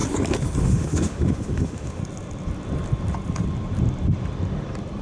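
Wind rumbling on the microphone, with scattered crunches and knocks of footsteps over broken brick rubble and one sharper thump about four seconds in.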